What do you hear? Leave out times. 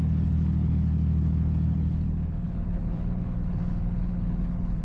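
A Nordhavn 55 trawler's diesel engine droning steadily while under way, heard as a low hum.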